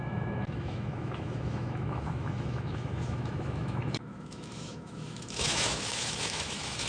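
Vegetables being tipped into a steel pot of simmering chicken soup on an induction cooktop, over a steady low hum. About five and a half seconds in, a louder even rustling hiss starts as bean sprouts go into the pot.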